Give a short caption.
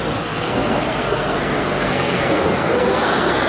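Heavy rain pouring down onto a flooded street and pavement: a steady, dense hiss of water.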